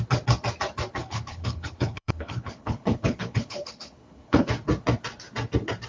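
Paintbrush scrubbing acrylic paint in quick, short, faint scratchy strokes, about eight a second, with a brief pause about four seconds in.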